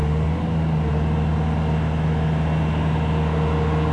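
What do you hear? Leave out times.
Bobcat T590 compact track loader's 66 hp Tier 4 diesel engine running steadily as the machine lifts, lowers its bucket and drives, its note holding even throughout.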